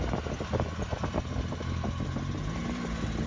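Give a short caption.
Turbocharged Yamaha YXZ1000 side-by-side's three-cylinder engine running under way on a dirt road, heard from inside the cab.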